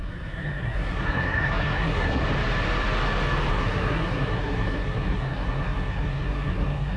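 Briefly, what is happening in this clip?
A vehicle running with a steady low engine hum.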